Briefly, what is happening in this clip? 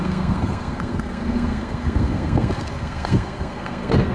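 Wind buffeting the microphone over a low steady hum.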